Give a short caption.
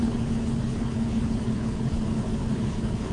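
Irisbus Crossway 12M bus under way, its engine running steadily with its tones slowly sinking.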